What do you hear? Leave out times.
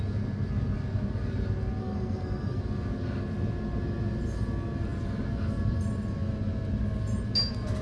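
Electric commuter train running along the line: a steady low rumble of wheels on track, with the whine of the traction motors gliding slowly in pitch.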